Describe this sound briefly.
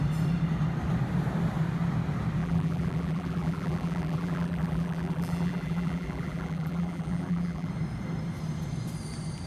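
Electric light rail train approaching and running past underneath.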